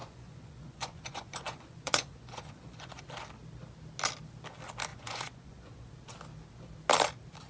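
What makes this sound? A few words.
metal dies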